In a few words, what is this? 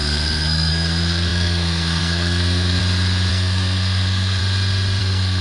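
car engine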